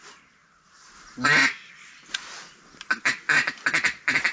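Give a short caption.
Duck call blown in strings of loud quacks: one quack.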